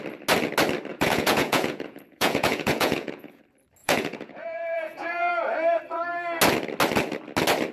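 Handgun shots fired in quick pairs and short strings, with a pause of about two seconds midway before the shooting resumes.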